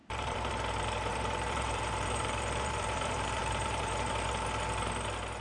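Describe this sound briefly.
Vertical milling machine running a face mill across a cast iron straight edge, taking a light first pass of about a ten-thousandth of an inch.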